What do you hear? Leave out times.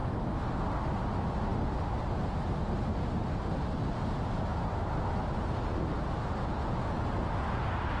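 Steady road and wind noise of a car driving at highway speed.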